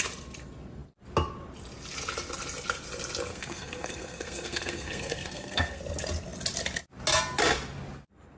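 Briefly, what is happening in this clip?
Kitchen sounds over several short cuts: a pan of onion sauce simmering and being ladled.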